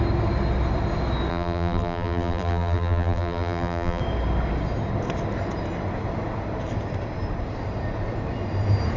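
Intermodal freight train's container cars rolling around a curve: a steady rumble of wheels on rail, with a low drone that fades out about halfway through.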